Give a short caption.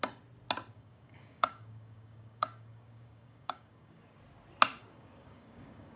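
Metal spoon clinking against a glass dish while stirring glue slime: about seven sharp clicks at uneven intervals.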